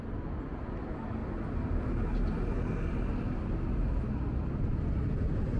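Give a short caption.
Steady vehicle rumble on a city street, growing gradually louder as it approaches.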